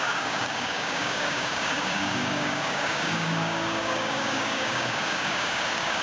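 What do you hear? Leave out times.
Acoustic guitar played through a stage PA, its notes coming and going under a loud, steady rushing noise.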